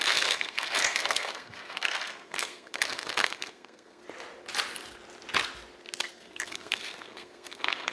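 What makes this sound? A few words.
plastic bag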